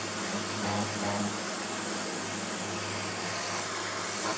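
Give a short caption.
Karcher pressure washer running steadily, its motor and pump humming under the hiss of the high-pressure water jet spraying a plastic sun lounger, the level swelling a little as the jet moves.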